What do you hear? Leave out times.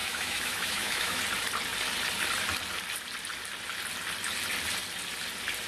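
Fish pieces frying in hot oil in a frying pan: a steady, loud sizzle with crackling, and a few sharp taps of a slotted metal spoon against the pan.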